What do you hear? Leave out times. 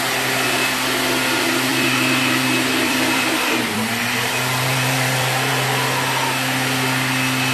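Mantled howler monkeys roaring: long, deep, droning calls held at a steady low pitch.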